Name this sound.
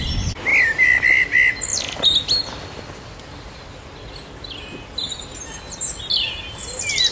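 songbird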